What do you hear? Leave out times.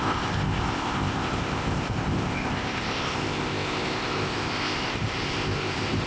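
International DT530 inline-six diesel engine of a 1999 International 4900 dump truck running steadily.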